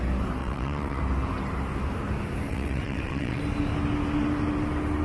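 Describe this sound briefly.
Road traffic on a busy town street: motor vehicles passing steadily.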